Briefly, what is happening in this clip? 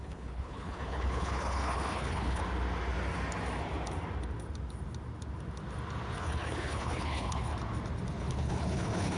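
Aerosol carburettor cleaner sprayed through its straw into a throttle body to loosen carbon deposits, heard as several short bursts of hiss, with hand scrubbing and handling noise. A steady low rumble runs underneath.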